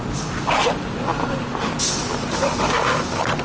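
Handling noise of wiring being tucked into the plastic frame of a car's cooling fan assembly: irregular rustles and scrapes of wire on plastic, then a few sharp clicks near the end, the loudest about three seconds in.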